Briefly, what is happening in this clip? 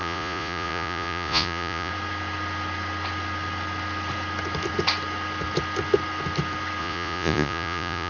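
Steady electrical hum with a few faint clicks and taps scattered through it.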